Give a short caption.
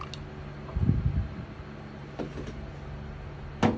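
Flannel coffee filter on its wire frame being lifted off a glass mug and set down on a plastic holder.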